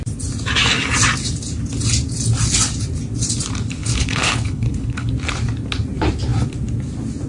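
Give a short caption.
A cat crunching on small dry treats and nosing at a cardboard advent calendar box.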